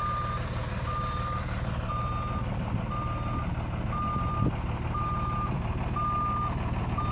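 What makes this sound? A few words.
backup alarm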